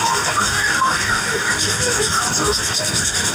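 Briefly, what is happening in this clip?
Black marker pen scratching faintly on sketchbook paper in quick, repeated back-and-forth shading strokes.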